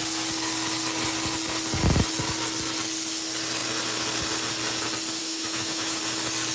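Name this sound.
Tesla coil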